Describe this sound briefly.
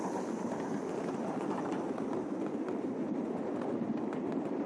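Gauge 1 model train running on the layout's track: a steady rumble of wheels with rapid small clicks over the rails.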